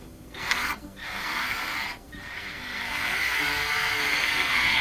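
Cordless drill/driver tightening a hose-clamp screw on a dishwasher drain hose: a few short spurts, then a longer run of about three and a half seconds whose pitch rises and falls.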